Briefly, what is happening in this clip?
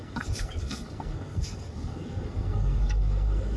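Car cabin noise on the move.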